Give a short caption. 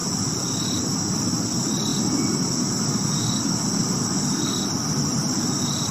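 Insects chirping.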